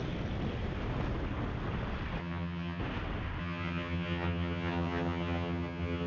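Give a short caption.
Steady wind rush on the microphone of a camera on a moving car, over the low rumble of the car driving on the road.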